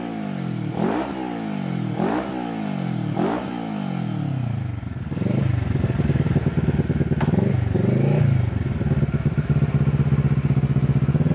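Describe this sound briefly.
Superbike engines on the drag strip.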